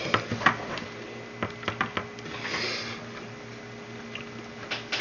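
Light clicks and scrapes of header pins being pushed into the contacts of a plastic solderless breadboard as fingers press and handle the small board. The clicks come in small clusters near the start, about one and a half seconds in and near the end, over a faint steady hum.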